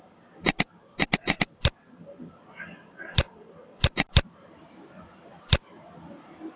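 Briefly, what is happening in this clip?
Computer mouse button clicking, about fifteen sharp clicks in irregular groups, some in quick pairs and one rapid run of four.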